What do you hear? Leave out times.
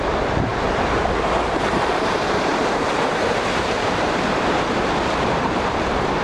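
Steady rushing of wind and small waves washing at the shoreline, with wind buffeting the microphone.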